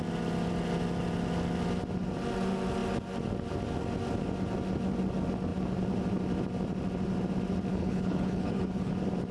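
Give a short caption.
DJI Phantom 2 quadcopter's four motors and propellers, heard from the camera on the drone itself.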